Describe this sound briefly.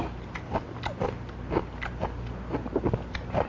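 A person chewing raw beef and offal close to the microphone: many short, irregular wet mouth clicks and smacks.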